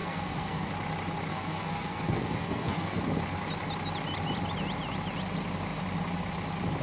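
Hyundai wheel loader's diesel engine running steadily as the machine works its loader arm, with a steady high whine over it. A short run of high chirps comes about two and a half to three and a half seconds in.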